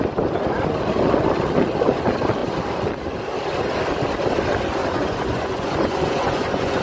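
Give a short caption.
Steady rushing wind buffeting the microphone.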